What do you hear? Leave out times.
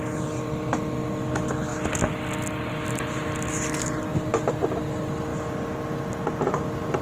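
Steady electrical hum of a homemade air-conditioner unit: several held tones over a low whir, with scattered clicks and taps as its parts are handled.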